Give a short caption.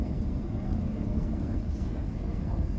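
Jet airliner cabin noise while taxiing: a steady low rumble from the idling engines and the wheels rolling along the taxiway.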